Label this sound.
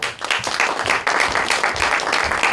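audience applause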